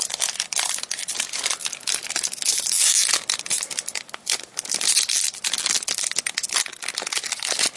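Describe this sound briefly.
Foil wrapper of a Yu-Gi-Oh! booster pack crinkling and being torn open by hand.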